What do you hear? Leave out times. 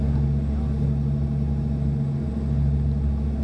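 Cabin drone of a Dash 8 turboprop airliner on final approach, heard from a window seat beside the engine.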